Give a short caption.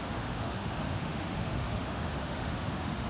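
The Swat River in flood, a fast muddy torrent carrying debris, rushing past in a steady, unbroken wash of water noise.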